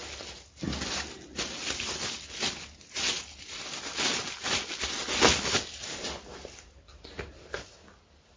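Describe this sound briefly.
Thin clear plastic bag crinkling and rustling as a silicone mold is worked out of it by hand.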